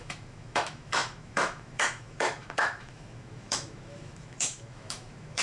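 Patty-cake claps between a person and a capuchin monkey: hands clapping together and palms slapping against the monkey's small hands. There is a quick run of six sharp claps, about two and a half a second, then three slower claps about a second apart.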